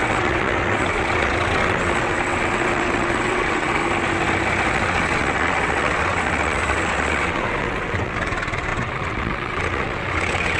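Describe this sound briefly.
Diesel engines of two Swaraj 744 XT tractors running steadily under load while pulling rotavators through sandy soil.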